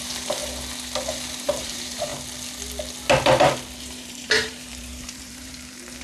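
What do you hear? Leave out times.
Wooden spatula stirring chopped onion, tomato and cashews frying in a nonstick pan.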